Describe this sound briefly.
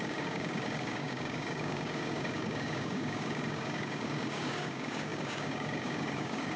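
Old Johnson two-stroke outboard motor running steadily.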